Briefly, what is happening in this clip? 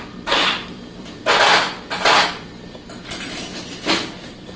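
Tissue paper and gift wrapping paper rustling and crinkling in short irregular bursts as a kitten bats at it and rolls in it.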